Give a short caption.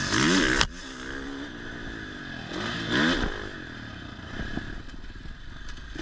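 Motocross dirt bike engine revving hard and backing off over and over.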